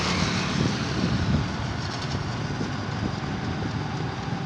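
Steady wind and road noise from a motorbike moving along a busy road, with the rumble of traffic.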